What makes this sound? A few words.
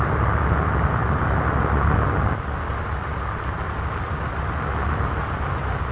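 aircraft engine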